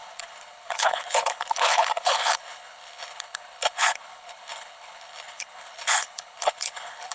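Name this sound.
cable handling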